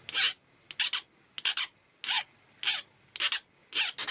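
Flat hand file rasping across a brass guitar nut, about seven steady strokes roughly two thirds of a second apart, shaping its edges and corners. Near the end, quicker and shorter rubbing strokes take over.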